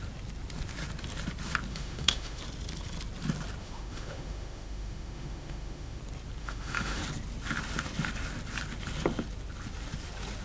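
Gerbil rustling and burrowing in shredded paper bedding: faint, irregular crinkling with small clicks, busiest from about seven to nine seconds in.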